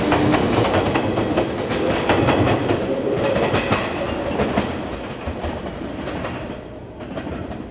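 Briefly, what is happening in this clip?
A six-car 115-series electric train pulling away and passing close by.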